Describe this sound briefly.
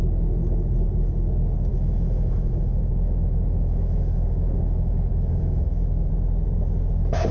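Scania R450 truck's diesel engine running, a steady low rumble heard from inside the cab.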